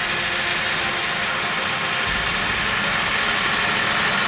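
Claas Arion 650 tractor's six-cylinder diesel engine running under load as it pulls a Maschio Gaspardo MTE precision seeder across tilled soil, growing steadily louder as it approaches.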